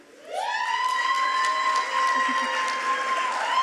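An audience member's long high 'woooo' cheer, sliding up and then held for about three seconds, dipping and rising again near the end, over applause from the crowd.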